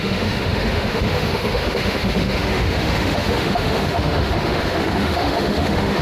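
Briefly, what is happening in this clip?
Steam locomotive hauling a train of passenger coaches past, with the engine's exhaust and the wheels running on the rails.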